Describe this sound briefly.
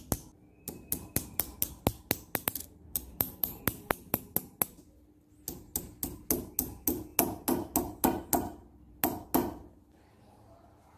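Hammer striking a small flat metal strip on the anvil of a bench vise.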